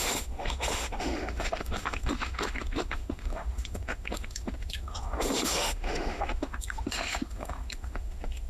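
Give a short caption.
Close-miked mouth sounds of a person eating: chewing and biting with many irregular clicks and crunches, over a steady low hum.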